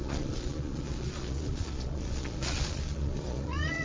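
Steady wind rumble on the microphone. Near the end a tabby-and-white stray cat gives one short meow that rises and then holds its pitch.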